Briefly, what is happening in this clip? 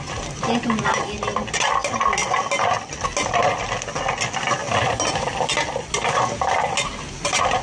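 Metal spatula stirring and scraping garlic cloves, shallots and lemongrass around the bottom of a dry metal pot, with a steady run of irregular scrapes and sharp metal-on-metal clicks.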